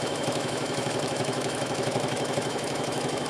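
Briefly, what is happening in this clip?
Baby Lock Ellisimo sewing machine stitching steadily at speed through several layers of cotton, a fast, even run of needle strokes. It runs quiet, with no thumping, on a correctly sized size 12 universal needle.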